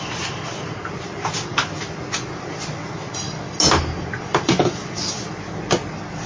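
Light taps and clicks of a metal mesh sieve and kitchen utensils as flour is sifted into a stainless steel bowl. One sharp knock comes about three and a half seconds in, with a few more clicks just after.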